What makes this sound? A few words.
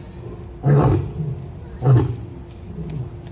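lion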